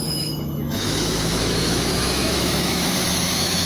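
A steady low hum, then from about a second in the YaMZ-53624 gas engine of a LiAZ 5292.67 compressed-natural-gas city bus running at the kerb, a low hum under a broad, even hiss.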